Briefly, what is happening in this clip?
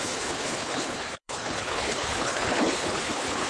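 Shallow river running over stones: a steady rushing wash of water.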